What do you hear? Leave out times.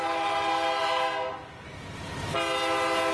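Locomotive air horn sounding a steady chord in several long blasts with short breaks between them, the last blast sagging slightly in pitch as the locomotive passes. Under it, the low rumble of a passing freight train.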